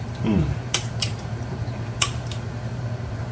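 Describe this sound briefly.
A person eating chicken wings: scattered sharp, wet mouth clicks and lip smacks from chewing and licking sauce off fingers.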